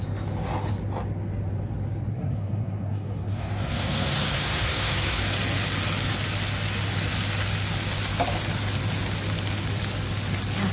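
Grated potato and onion pancake batter poured into hot oil in a nonstick frying pan, setting off a steady sizzle that starts suddenly about a third of the way in. Before that, only a low steady hum.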